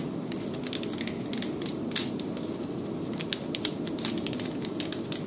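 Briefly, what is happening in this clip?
Irregular light crackling and crinkling from gloved hands handling the new collimator light bulb, over a steady low hum.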